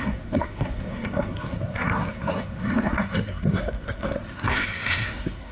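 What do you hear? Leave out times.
Thoroughbred horse chewing its feed.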